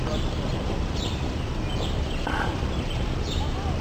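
Outdoor lake ambience: a low steady rumble with faint high chirps repeating about once a second, and a single soft tap about halfway through.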